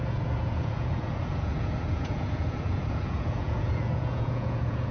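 Steady low hum and hiss of kitchen background noise, with a few faint light clicks as cardamom pods are cracked open by hand.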